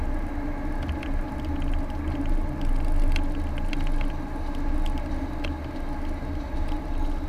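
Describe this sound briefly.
Car cabin noise while driving: a steady low rumble of engine and tyres with a constant hum, and a few scattered sharp ticks and rattles.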